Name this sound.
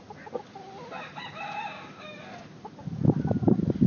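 rooster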